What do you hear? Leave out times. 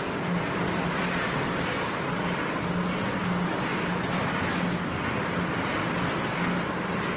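Packaging line running: a vertical form-fill-seal bagging machine and its conveyors give a steady machine hum and noise, with a few sharp clicks.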